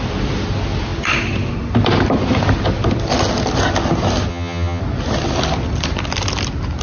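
Handling noises of small plastic items: a sharp click about a second in, then a short clatter and scattered lighter knocks and rustles as a red plastic funnel is picked up and turned over in the hand.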